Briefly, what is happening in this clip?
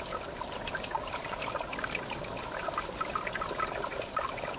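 River water trickling and lapping at the bank, a steady stream of small splashes. Faint short high chirps from birds come through a few times.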